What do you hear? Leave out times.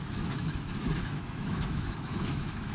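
New Holland small square baler running behind its tractor: a dense mechanical clatter with many sharp clicks and knocks.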